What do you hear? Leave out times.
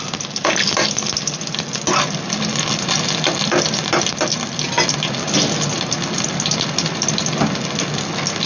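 Lumpia frying in hot oil in a wok: a steady sizzle full of crackling pops, with the occasional scrape of a spatula turning the rolls.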